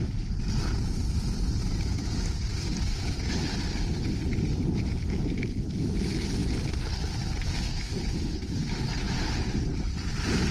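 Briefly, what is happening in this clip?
Wind rushing and buffeting over the camera microphone during a downhill ski run, with the hiss of skis sliding on snow.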